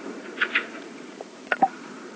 Kanaleneiland, Utrecht, The Netherlands - hydrophones & work
Hydrophones in canal + stereo microphone
12 March, 13:30